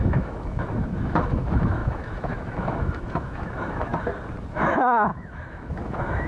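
Mountain bike rolling fast over a bumpy, muddy dirt trail: tyre noise, rattles and knocks, with wind on the microphone. About five seconds in comes a brief, loud warbling tone.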